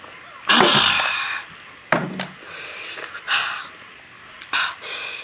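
A woman panting and blowing out hard through her mouth after eating very spicy food: a long breathy exhale about a second in, then a string of short, sharp breaths. A metal cup is set down on the wooden table with a knock about two seconds in.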